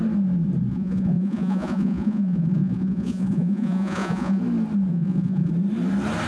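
Maserati diesel sedan revved repeatedly while parked, its engine note voiced through an aftermarket app-controlled active sound resonator that gives the diesel a full petrol-like sound. The pitch swells up and falls back four times, about every two seconds, with a rougher rush at the top of the last two.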